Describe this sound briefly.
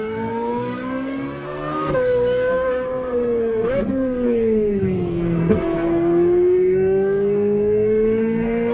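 Ferrari 458's V8 with an aftermarket Brilliant exhaust at full throttle.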